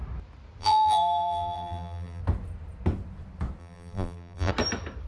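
Doorbell chime: a two-note ding-dong, a higher note then a lower one, rings about half a second in and fades away over about a second. A few soft thuds follow, about one every half second.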